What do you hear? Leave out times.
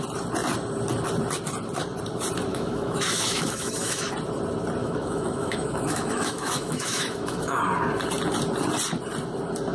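A small blade scraping and slitting the packing tape on a cardboard shipping box, with many small clicks and scuffs of the cardboard and several louder ripping rasps as the tape gives way.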